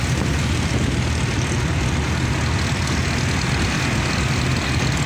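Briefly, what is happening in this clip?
Steady engine drone and road noise of a moving vehicle, heard from inside it in traffic.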